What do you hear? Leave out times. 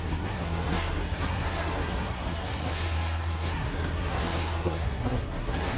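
Small open boat under way on its outboard motor: a steady low engine hum under the rushing splash of the hull through choppy water, with wind buffeting the microphone.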